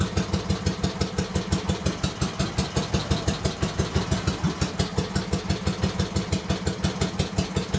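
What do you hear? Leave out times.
Small bangka boat's engine running steadily with an even, fast chugging pulse, heard loud and close from just above it.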